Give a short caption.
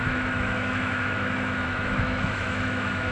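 Diesel engine of a Volvo double-drum road roller running steadily, a constant droning hum, with wind rumbling on the microphone.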